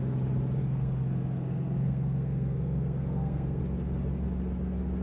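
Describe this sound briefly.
A road vehicle's engine and tyre noise heard from inside the cab.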